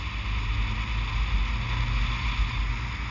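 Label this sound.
race car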